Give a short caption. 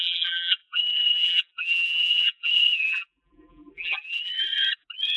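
Peregrine falcon chick begging.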